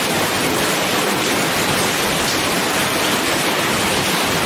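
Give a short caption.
Steady rain: a dense, even hiss with scattered louder single drops landing close by.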